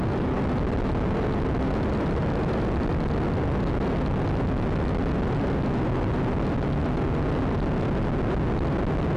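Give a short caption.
Toy quadcopter's motors and propellers heard from its own onboard camera: a loud, steady whirring buzz whose pitch wavers slightly as the throttle changes. It overloads the tiny microphone.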